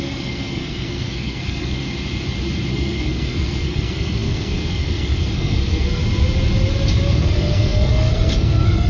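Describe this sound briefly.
Boeing 777-300ER's GE90-115B jet engines heard from inside the cabin.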